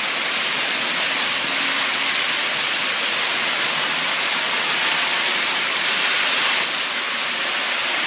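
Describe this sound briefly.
Heavy rain pouring onto a paved street: a dense, steady hiss that grows slightly louder over the course of it.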